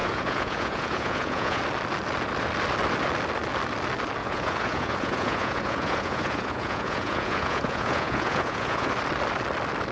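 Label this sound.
road noise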